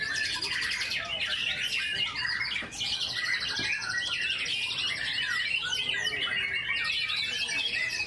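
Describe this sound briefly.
White-rumped shamas singing all at once, a dense, unbroken tangle of fast whistled notes, trills and harsh buzzy rattles.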